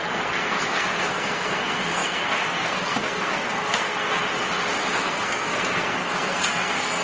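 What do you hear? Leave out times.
Car assembly plant floor ambience.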